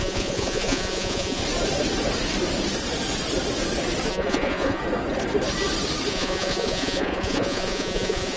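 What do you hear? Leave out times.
Airbrush spraying paint onto a T-shirt.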